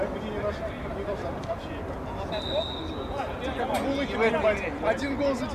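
Men's voices calling and chatting across an outdoor football pitch. A brief high steady tone sounds about two and a half seconds in, and a few sharp knocks come near the end.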